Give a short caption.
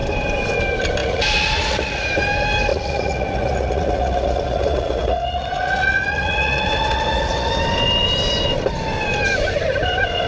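Electric go-kart motor whining.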